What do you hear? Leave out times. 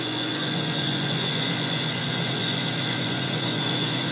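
CNC wood lathe's circular saw blade cutting a spinning wooden baseball bat blank, with the motors running in a loud, steady mechanical whine and hiss.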